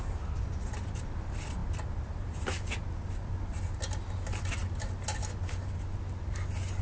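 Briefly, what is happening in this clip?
Metal clinks and clicks from a mounting bracket, bolts and nuts being fitted by hand onto a CoolerWorx short-shifter box, coming irregularly in small clusters over a steady low rumble.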